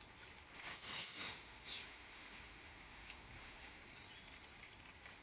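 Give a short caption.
Blue tits and great tits at hanging peanut and fat-ball feeders.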